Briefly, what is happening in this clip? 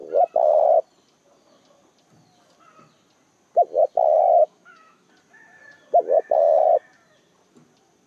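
Spotted dove cooing.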